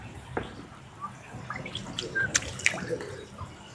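Water splashing and dripping in short irregular bursts, with a few sharp clicks; the loudest come about two and a half and three seconds in.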